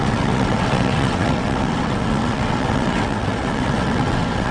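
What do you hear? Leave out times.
Class 52 'Western' diesel-hydraulic D1015 Western Champion pulling a train of coaches away, its twin Maybach diesel engines running under load with a steady, loud drone.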